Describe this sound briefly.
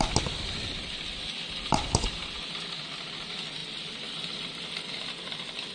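N scale model train running along the track with a steady, even hiss.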